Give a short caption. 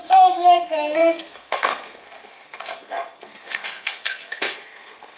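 Young children's voices, with the clicking and clattering of plastic toy pieces being rummaged through in a toy doctor's kit case in between their words.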